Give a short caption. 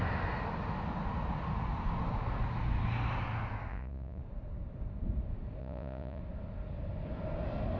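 High Speed Train passing at speed: the class 43 diesel power car's engine gives a deep drone with a whining tone that sags slightly in pitch as it goes by, over the rush of the coaches on the rails.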